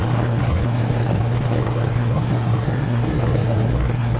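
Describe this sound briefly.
Maule M-5-235C's 235 hp six-cylinder Lycoming O-540 engine and propeller running steadily, heard from inside the cabin.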